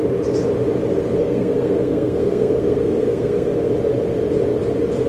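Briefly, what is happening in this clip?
Ambient drone soundtrack of a contemporary dance performance: a steady, dense low rumble with several held tones over it, unchanging throughout, with a few faint ticks.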